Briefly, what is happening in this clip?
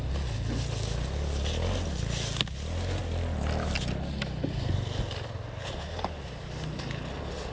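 Enduro motorcycle engine running steadily while riding off-road, with scattered clicks and scrapes over the rumble.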